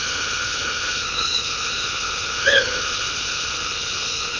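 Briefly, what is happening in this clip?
Brushless motors and propellers of a BetaFPV Aquila16 FPV quadcopter whining loudly at a steady pitch in flight.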